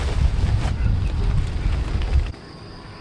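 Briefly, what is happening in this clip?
Leafy longan branches rustling in bursts as fruit clusters are handled and picked off by hand.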